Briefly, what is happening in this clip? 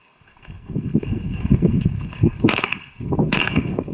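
AR-style rifle shots fired in pairs.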